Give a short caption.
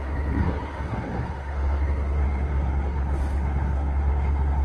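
A truck driving at road speed.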